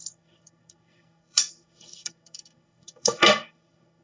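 Scissors snipping through pearl-and-rhinestone trim: a sharp snip about one and a half seconds in, a few faint ticks, then a louder double snip near the end.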